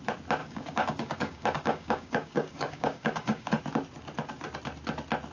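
Plastic spoon stirring fluffy slime of glue and shaving gel in a plastic bowl as liquid detergent activator is mixed in: quick, regular clicking of the spoon and slime, about four or five ticks a second.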